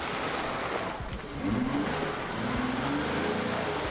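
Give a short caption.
Jeep Wrangler Rubicon engine revving hard under load in low range as it charges a slippery mud hill, its pitch rising and falling, over a loud rushing noise.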